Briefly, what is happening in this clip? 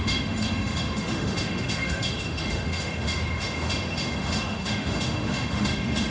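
Freight cars rolling steadily past a grade crossing: a continuous low rumble and clatter of steel wheels on rail. Over it the crossing bell rings rapidly without a break.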